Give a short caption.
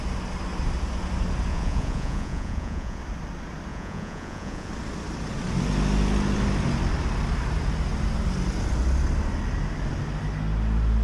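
Street traffic noise: cars passing on a town road.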